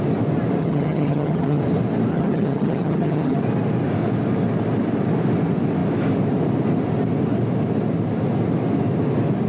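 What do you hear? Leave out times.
Steady low roar of engine and airflow noise inside the cabin of a Boeing 777-200ER airliner in flight.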